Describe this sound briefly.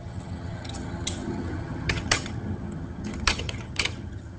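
Felt-tip markers being handled.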